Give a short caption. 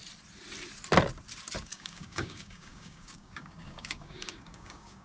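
Hands fitting a TruXseal rubber tailgate seal strip along a pickup's tailgate: scattered rustling, scraping and light knocks.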